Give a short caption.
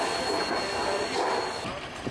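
Durango & Silverton narrow-gauge steam locomotive moving slowly.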